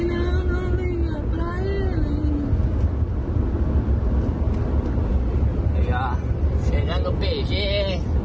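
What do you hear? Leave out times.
Steady low rumble of a truck's engine and road noise heard inside the cab while cruising at highway speed.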